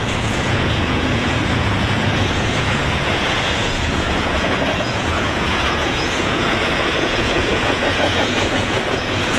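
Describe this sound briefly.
Double-stack intermodal well cars of a long freight train rolling steadily past: the continuous loud rumble and clatter of steel wheels on the rails.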